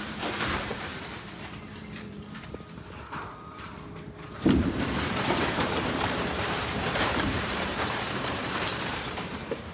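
Scrap metal shredder at work, with metal crashing and breaking over a steady machine hum and one heavy bang about four and a half seconds in.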